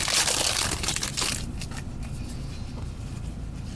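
Trading cards and their packaging being handled by gloved hands: a loud crinkling rustle for about the first second and a half, then quieter shuffling and handling noise.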